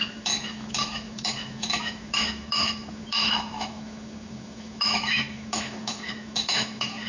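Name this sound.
foil tray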